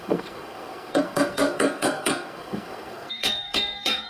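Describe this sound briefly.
Hammer peening a rivet through a shovel's steel socket laid on an anvil.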